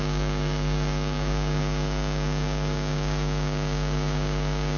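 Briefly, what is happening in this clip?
Steady electrical mains hum with a light hiss underneath, unchanging throughout.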